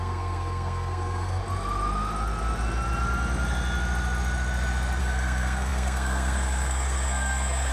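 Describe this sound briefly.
South Western Railway diesel multiple unit running past along the platform.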